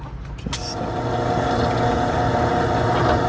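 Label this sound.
drill press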